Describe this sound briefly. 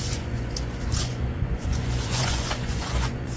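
Paper cutouts and card stock being handled and laid down.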